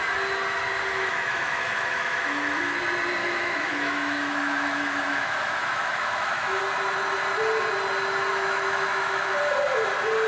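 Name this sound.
spray gun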